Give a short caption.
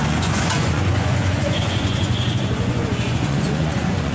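Steady low rumble of road traffic, with people's voices chattering in the background.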